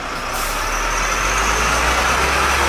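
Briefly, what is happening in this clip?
A bus's engine running.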